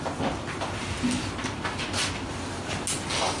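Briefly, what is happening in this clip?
Scattered light clicks and taps in a quiet classroom.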